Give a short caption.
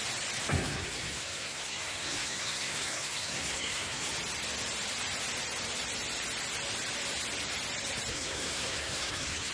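Heavy rain pouring down in a steady hiss.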